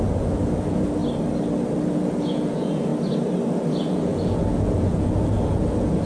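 Steady low mechanical hum with a few faint short bird chirps scattered through the middle.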